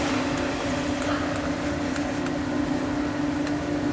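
Steady hum of an electric fan: one constant low tone over a soft hiss, with a few faint ticks.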